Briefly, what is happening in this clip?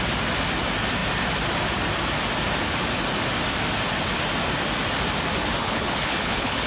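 Aquarama Stargate S4 rollover car-wash gantry at work, with a steady, even rush of spraying water.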